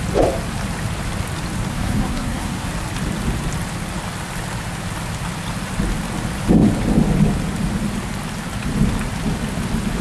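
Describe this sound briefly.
A rain-and-thunderstorm sound track: steady rain with low thunder rumbling throughout.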